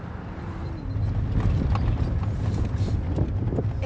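Horse hooves clip-clopping at a walk: a scatter of irregular knocks over a steady low rumble.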